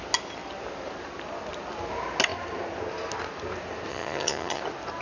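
Eating sounds close to a clip-on microphone: chewing, with several sharp clinks of a metal spoon and fork against a ceramic plate as rice is scooped up.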